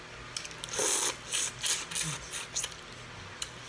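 Crawfish being peeled and eaten close to the microphone: a string of short crackles and clicks from the shells, with a longer rustling burst about a second in.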